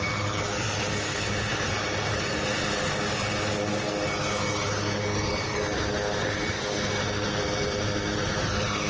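Two RAF Puma helicopters running on the ground with rotors turning: a steady, loud turbine-and-rotor hum with a thin high whine over it.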